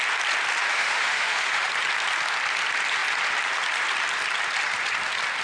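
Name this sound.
applause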